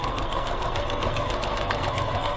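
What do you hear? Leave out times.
Electric sewing machine stitching a long 4 mm basting stitch along the edge of quilted fabric and foam interfacing.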